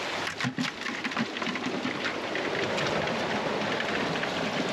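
Sea water washing and splashing over shoreline rocks as a steady rushing hiss, with a few sharp knocks about half a second in.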